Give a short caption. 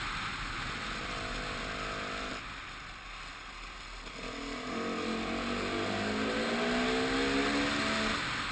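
KTM EXC 300 two-stroke enduro engine accelerating through the gears.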